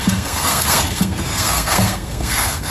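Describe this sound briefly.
Metal pizza peel scraping over the baking stone of a Dracarys Nero gas pizza oven as the pizza is turned and lifted. The scraping comes in bursts.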